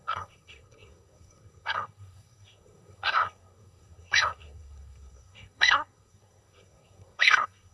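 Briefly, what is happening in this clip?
Female grey francolin calling.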